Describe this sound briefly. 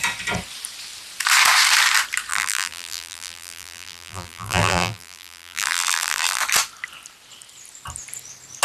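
Metal offset spatula scraping under baked chocolate cookies on parchment paper and setting them down on a wire cooling rack. There are two longer scraping passes, with shorter scrapes, soft thuds and light clicks between them.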